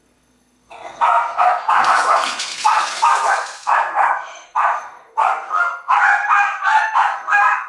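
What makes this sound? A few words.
dog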